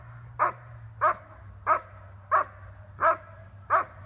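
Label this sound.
dog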